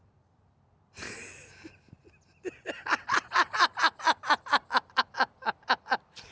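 A woman laughing: a sharp breath in, then a fast run of 'ha' pulses, about five a second, for three and a half seconds.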